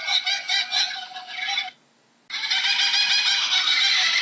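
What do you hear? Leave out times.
Laughing kookaburras calling.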